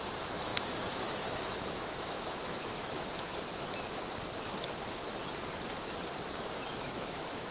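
Steady rushing noise of water, with a couple of sharp clicks, the clearest about half a second in and another about four and a half seconds in.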